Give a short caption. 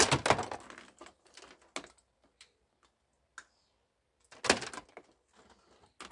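Scrap electrical appliances being handled and their flexes cut with hand cutters: irregular clicks, snips and rattling plastic clatter, with several louder clatters and a few dull thumps.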